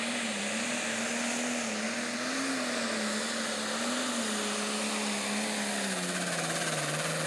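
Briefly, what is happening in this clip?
International 1066 Light Pro Stock pulling tractor's turbocharged diesel engine running flat out under load as it pulls the sled, its pitch wavering up and down.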